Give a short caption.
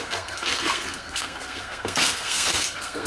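A Samsung RT20FARVDS refrigerator being tilted and shoved along the ground by hand.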